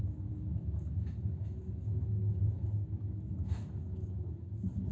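Steady low rumble of a moving vehicle, with one sharp click about three and a half seconds in.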